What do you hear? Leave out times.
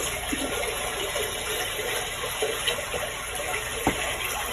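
A steady rushing noise with a few faint ticks in it.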